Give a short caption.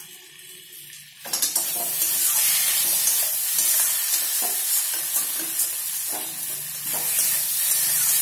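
Boiled, fried potato pieces sizzling in hot oil and masala in a metal kadai, stirred with a metal spatula that scrapes the pan. A few knocks of the spatula come first.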